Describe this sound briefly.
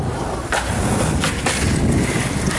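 Skateboard wheels rolling over pavement, a steady rumbling roll with a few sharp clacks of the board, and wind on the microphone.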